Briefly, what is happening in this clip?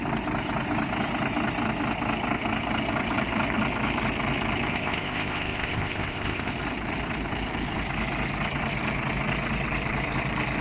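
Iveco Eurostar 440E43T tractor unit's diesel engine idling steadily.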